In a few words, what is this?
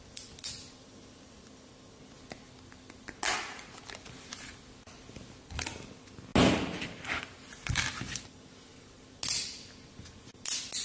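magnetic balls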